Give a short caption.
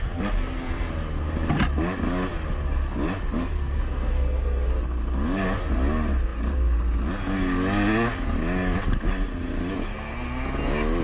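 KTM dirt bike engine revving up and down without a break as the throttle is worked along tight singletrack, with wind rumble on the microphone and scattered clatter from the bike over rough ground.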